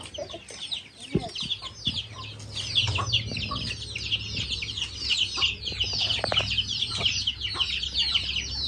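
A flock of chicks peeping: a dense, unbroken stream of short, high, falling peeps, with a couple of faint clicks.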